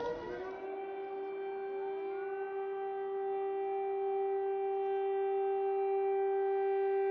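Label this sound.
air-raid siren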